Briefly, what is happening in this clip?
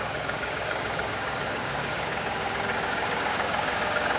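Fordson Dexta tractor engine running at a low, steady speed as the tractor is driven slowly.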